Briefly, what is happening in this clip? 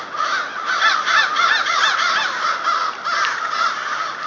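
A large flock of birds calling from the trees, many calls overlapping without a break into a dense, steady din.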